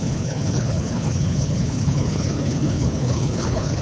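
Steady outdoor background noise: a low, even rumble with a faint high hiss above it.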